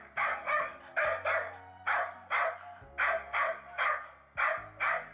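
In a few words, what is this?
dog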